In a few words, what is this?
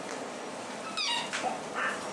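cat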